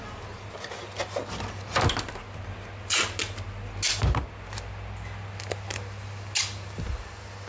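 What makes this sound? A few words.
plastic sheet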